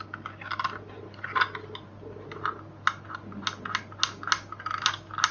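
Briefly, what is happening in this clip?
Small plastic toy-train parts clicking and tapping as they are handled and fitted together.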